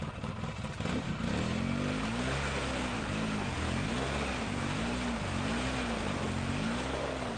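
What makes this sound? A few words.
ATV engine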